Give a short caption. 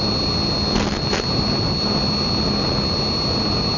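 Onboard sound of a radio-controlled FPV model aircraft in flight: a steady motor and propeller drone under a broad rush of wind noise.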